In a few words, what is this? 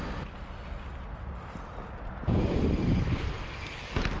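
bicycle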